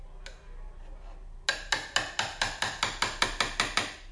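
Claw hammer tapping the end of a wood chisel: one light tap, then about a dozen quick strikes at roughly five a second, beginning about one and a half seconds in. The chisel is squaring the rounded corner that the router bit left in a rabbet cut into a 2x4.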